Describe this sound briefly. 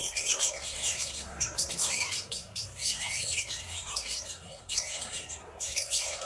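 A steel pry tool scrapes and clicks against the pads of a Kawasaki Ninja R front brake caliper as the pads are levered apart to push the pistons back. Birds chirp steadily in the background.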